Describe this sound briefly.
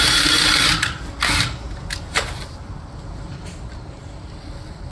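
Cordless drill spinning a rotary dryer-vent cleaning brush on flexible rods inside the dryer vent duct to clear out lint. The motor whines steadily with the rods and brush scraping in the duct.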